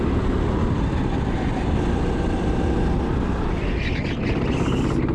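Go-kart engine running hard at racing speed, heard from the driver's seat, steady throughout, with a brief brighter hiss about four seconds in as the kart turns into a corner.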